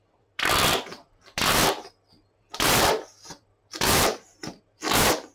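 Squeezed container of Evo-stik Instant contact adhesive spluttering as glue and air spurt out, one short burst with each squeeze about once a second. The container is nearly empty.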